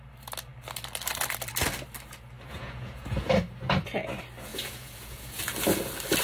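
Cellophane packaging crinkling and rustling in intermittent bursts as it is handled. One sharp knock comes a little under three and a half seconds in, and the rustling grows busier near the end.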